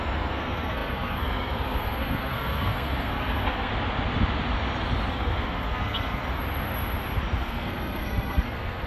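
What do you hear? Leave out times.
Steady outdoor noise with a heavy low rumble and a hiss. There are no distinct events in it.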